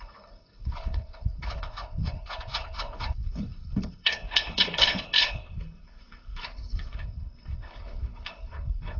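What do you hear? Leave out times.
Ratchet wrench clicking in quick runs as bolts are tightened.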